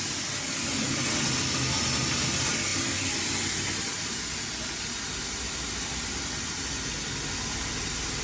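Rice granule grinder machine running while rice is fed into its hopper: a steady mechanical whir with a hissing rush of grain, a little louder about one and a half to two and a half seconds in.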